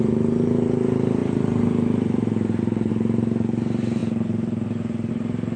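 Motorcycle engine running at a steady idle close by, an even pulsing hum with a slight dip about four seconds in.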